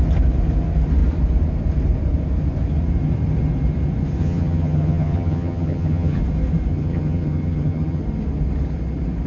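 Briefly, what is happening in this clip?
Scania L94UB Wright Solar single-decker bus under way, its five-cylinder diesel running with a steady low hum heard from inside the saloon.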